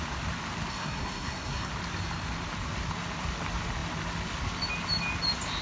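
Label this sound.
outdoor ambience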